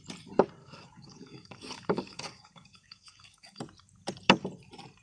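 Scattered wet knocks, slaps and small splashes of freshly netted fish in a plastic basin with a little water, a sharp knock every second or so.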